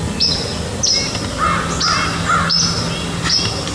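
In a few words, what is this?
bird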